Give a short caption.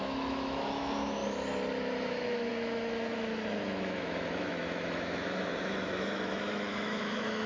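Diesel semi truck pulling a sled under full throttle.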